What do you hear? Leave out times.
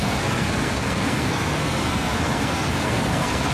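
River water pouring over a low stepped weir and churning in the rapids below: a steady, unbroken rush.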